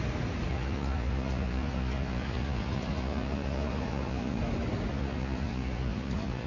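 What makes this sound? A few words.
traffic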